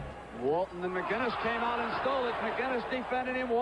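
Archival TV broadcast audio of a basketball game: an announcer talking over the arena crowd's noise. The sound is old and band-limited.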